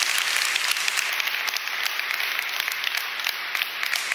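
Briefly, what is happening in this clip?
A large audience applauding.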